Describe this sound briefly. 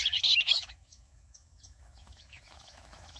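A loud chorus of jungle bush quail calls, the lure sound played to draw quails into the traps.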